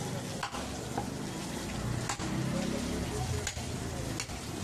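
A butcher's knife cutting and trimming raw goat meat and fat on a wooden stump chopping block: a wet, crackly slicing sound broken by about five sharp knocks of the blade against the wood.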